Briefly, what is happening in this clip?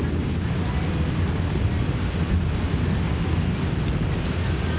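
Steady wind buffeting the microphone on a motorboat underway, over the low drone of its motor and the rush of water from its wake.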